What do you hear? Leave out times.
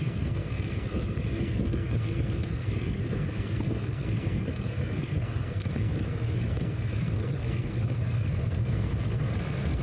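Steady traffic and riding noise: a steady low engine hum with wind rushing on the microphone.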